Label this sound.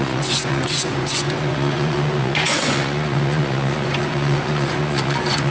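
socket wrench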